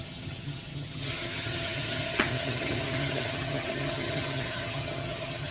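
Water poured into a hot pot of fried tofu, setting off loud, steady sizzling about half a second in, while a spatula stirs, with one sharp clack of the spatula against the pot a second later.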